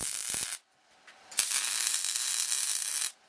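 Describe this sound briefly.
Short, cut-together bursts of MIG welding.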